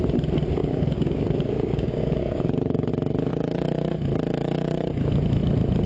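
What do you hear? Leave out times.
Honda CR500 two-stroke motocross engine running loud, revving up and down the whole time.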